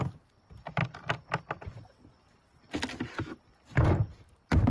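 A string of sharp knocks and clunks from food containers and cooking gear being handled and set down on a boat, the loudest about four seconds in and just before the end.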